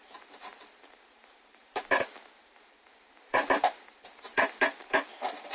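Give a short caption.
Hand-handling noise inside a reptile enclosure: irregular clattering, scraping and rubbing of objects, in clusters.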